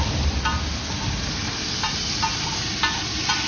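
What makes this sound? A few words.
griddle frying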